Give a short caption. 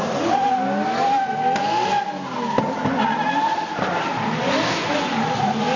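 Drift car engine revving up and down again and again while its tyres squeal in a long, steady screech as the car slides.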